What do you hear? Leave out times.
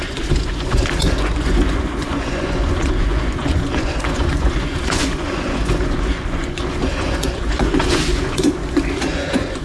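Wind rushing over the microphone while a mountain bike rolls along a dirt singletrack.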